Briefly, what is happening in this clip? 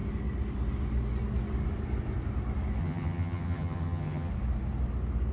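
Steady low drone of motor traffic running without a break: an even engine hum with no rise or fall.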